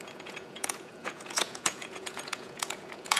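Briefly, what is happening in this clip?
Stiff clear plastic blister packaging crackling and clicking irregularly as it is pried open and pulled away from its cardboard backing by hand.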